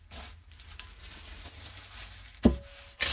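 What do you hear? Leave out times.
Plastic bubble wrap rustling and crinkling as it is wrapped by hand around a ceramic muffin pan, with several sharp clicks and knocks scattered through the handling.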